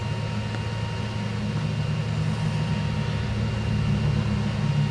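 Jet engines of a Boeing 737 on final approach, a steady low rumble that grows a little louder about one and a half seconds in as the plane nears, with gusty wind rumbling on the microphone underneath.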